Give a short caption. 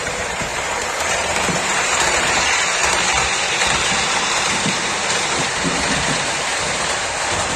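HO-scale model steam locomotive and passenger cars rolling on sectional track.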